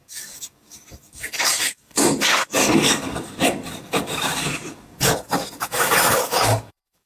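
A pointed metal tool scraping and picking crusted rust and old grease off the clockwork motor of a 1951 Sutcliffe tin toy submarine, in a series of irregular scratchy strokes that stop just before the end.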